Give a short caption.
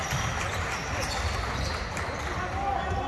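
A basketball dribbled on a wooden gym floor, its bounces echoing in a large gym, with players and spectators calling and shouting throughout.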